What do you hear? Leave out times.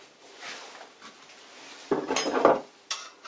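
Irregular metallic clunks and knocks from handling a vintage lathe's cast-iron cone pulley and V-belt drive, with a few louder clusters of clatter, over a faint steady hum.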